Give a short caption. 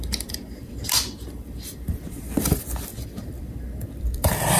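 Cellophane shrink-wrap on a sealed trading card hobby box being handled and picked open.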